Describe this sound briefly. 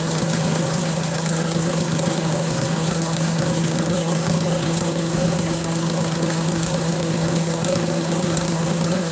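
Kohler Command 20.5 hp air-cooled V-twin engine on a Craftsman lawn tractor, running at a steady, unchanging speed with its air cleaner off.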